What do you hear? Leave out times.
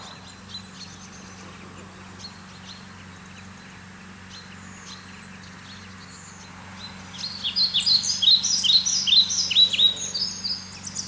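A songbird singing.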